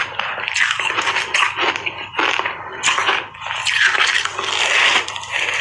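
Refrozen block ice coated in matcha powder being crunched and chewed close to a clip-on microphone: a dense run of sharp, irregular cracks as the ice breaks between the teeth, with a fresh bite into the chunk about three and a half seconds in.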